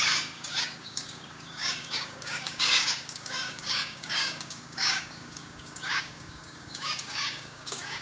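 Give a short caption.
A flock of mitred conures calling.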